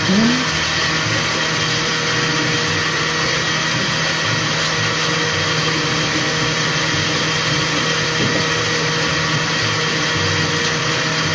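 Glass-jar electric blender running steadily at speed, a steady motor whine, blending a liquid shake. Near the end it is switched off and the motor winds down, its pitch falling away.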